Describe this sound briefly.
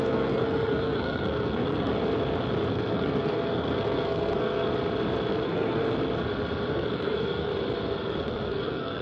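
Motorcycle engine running steadily at riding speed, heard from a camera mounted on the bike, with wind and tyre noise on a gravel road.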